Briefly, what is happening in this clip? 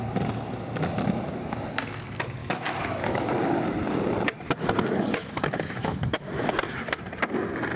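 Skateboard wheels rolling over concrete and asphalt, broken by many sharp clacks of tail pops, board slaps and landings.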